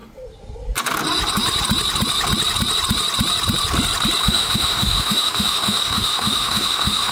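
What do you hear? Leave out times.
Briggs & Stratton 19.5 hp Professional Series engine cranked by its electric starter from a battery on jumper cables: a few short bursts.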